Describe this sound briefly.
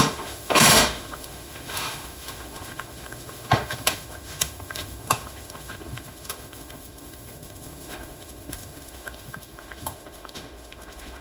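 Chicken broth bubbling at a simmer in a skillet.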